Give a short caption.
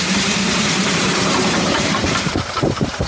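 A narrow-gauge steam locomotive runs close by with a steady rumble and steam hiss.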